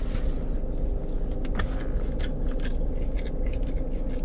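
A person chewing a mouthful of chicken teriyaki rice bowl, with small irregular wet clicks and smacks of the mouth over a steady low hum.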